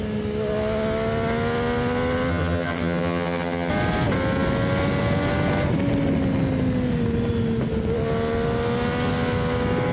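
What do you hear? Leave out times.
2022 MV Agusta Dragster 800 RR's three-cylinder engine running through a Fresco Trio Corse exhaust fitted with its dB killer, heard from the rider's seat while riding.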